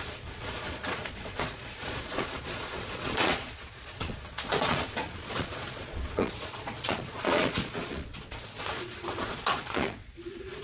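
Plastic packaging rustling, with scattered knocks and clicks, as wrapping is pulled off a new dirt bike in its steel shipping crate.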